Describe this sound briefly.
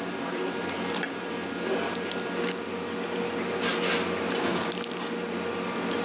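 Steady mechanical hum of kitchen machinery, with scattered sharp knocks and cracks of a cleaver and gloved hands working a cooked mud crab's shell on a wooden chopping block.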